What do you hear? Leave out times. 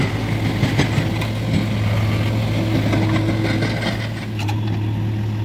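Diesel engines of a JCB backhoe loader and a farm tractor running steadily while the backhoe dumps soil into a steel tractor trolley, with a few knocks and thuds as the loads land.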